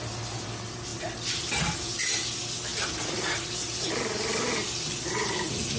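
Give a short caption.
A French bulldog and a French bulldog puppy making short, wavering vocal sounds while face to face.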